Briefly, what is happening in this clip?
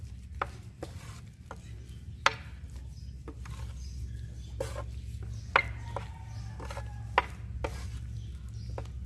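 Tile grout being stirred by hand with a mixing tool, giving irregular scrapes and sharp knocks, over a steady low hum.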